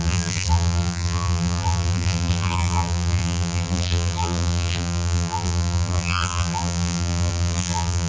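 Forest ambience: a short, high chirp repeats about once a second, with scattered faint clicks and rustles over a steady low rumble.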